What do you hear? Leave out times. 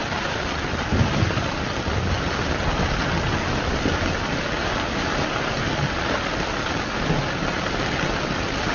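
Heavy rain falling steadily on a tent, with low rolls of thunder now and then.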